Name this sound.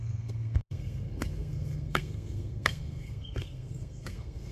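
knocking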